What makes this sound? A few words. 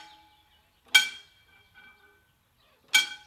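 crossing bell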